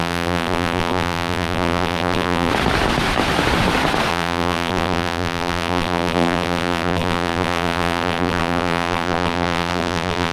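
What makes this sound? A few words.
rain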